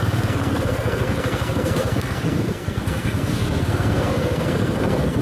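Motorcycle engine running steadily as it travels along the road, with a brief easing off about two and a half seconds in.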